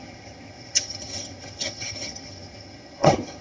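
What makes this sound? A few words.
knife chopping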